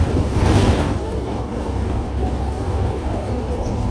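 Cabin noise inside an Iveco Urbanway 12 Hybrid city bus under way: a steady low rumble from the drivetrain and road, with a brief louder rush of noise about half a second in.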